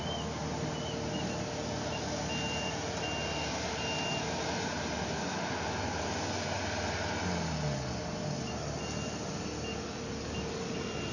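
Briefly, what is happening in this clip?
Kubota DC60 combine harvester's diesel engine running steadily as the crawler backs up on its tracks. A high warning beeper sounds on and off over it.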